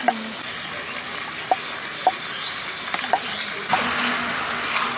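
Wooden rolling pin knocking on a wooden rolling board as dough is rolled out: four sharp knocks, the loudest about three seconds in. Near the end, a rustling hiss as dry leaves are set alight.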